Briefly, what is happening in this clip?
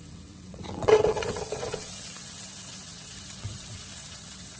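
Minced garlic frying in hot oil in a pan.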